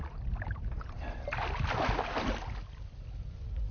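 Water splashing and sloshing in a landing net held in the water at the boat's side as a musky thrashes in the mesh, loudest about halfway through.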